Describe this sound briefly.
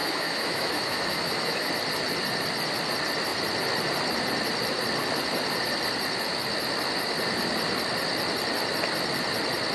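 Steady chirring insect-like chorus with a fast, even high pulsing.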